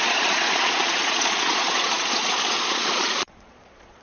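A steady rushing noise that starts suddenly and cuts off abruptly about three and a half seconds in.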